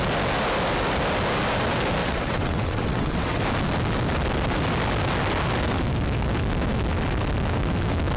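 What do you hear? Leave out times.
Harley-Davidson Iron 883's air-cooled V-twin engine running at road speed, loud and buried under heavy wind rush on the microphone.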